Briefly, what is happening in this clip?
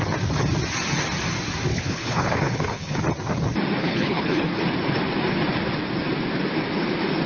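Hurricane-force wind blowing hard and without let-up, buffeting the microphone.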